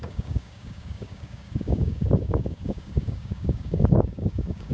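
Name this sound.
car engine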